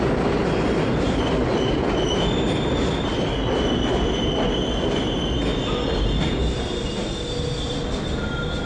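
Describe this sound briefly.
An R62 subway train pulls into an underground station, its wheels rumbling loudly on the rails.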